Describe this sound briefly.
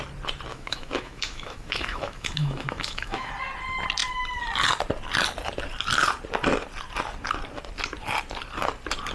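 Close-miked crunching and chewing of crispy deep-fried chicken feet, bones and all.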